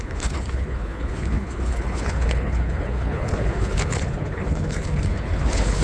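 Domestic cat eating dry kibble from a bowl: scattered crunchy clicks as it chews, over a steady low rumble.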